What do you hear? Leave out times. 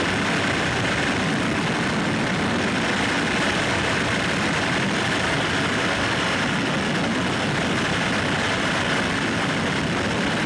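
Flex-wing microlight trike's engine and propeller running steadily in cruise, mixed with wind rushing over the microphone. The sound holds at one level and pitch throughout.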